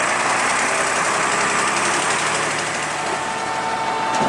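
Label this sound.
garbage truck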